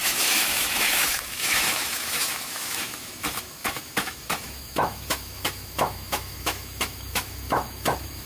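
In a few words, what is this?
chopping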